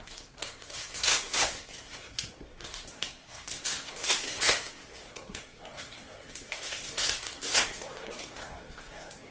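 Foil trading-card pack wrappers crinkling and tearing, with glossy cards sliding and flicking against each other as they are handled, in short, sharp bursts at irregular intervals.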